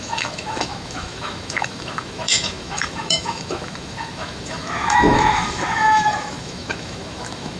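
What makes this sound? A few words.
rooster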